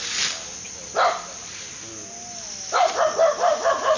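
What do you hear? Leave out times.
Short barks in bouts.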